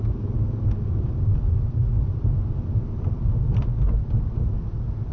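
Low rumble of a car's engine and tyres heard inside the cabin as the car pulls away and speeds up from walking pace, with two sharp knocks close together about four seconds in.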